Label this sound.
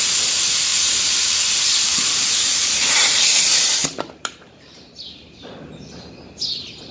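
hiss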